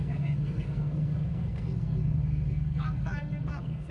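Busy street traffic with a steady low engine drone, with voices talking over it, most clearly at the start and again near the end.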